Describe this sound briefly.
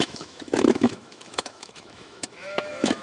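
A flat shovel scraping and slapping through wet, muddy ground in repeated irregular strokes, with sheep bleating a few times.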